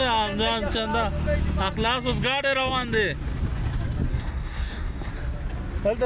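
A man's voice in long, pitch-bending phrases for about the first three seconds. Then the low, steady rumble of a car driving slowly over a rough dirt track.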